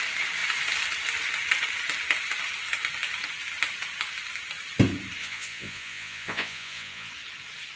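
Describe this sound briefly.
Pork ribs sizzling steadily in a frying pan, with scattered knocks of a wooden spatula stirring against the pan.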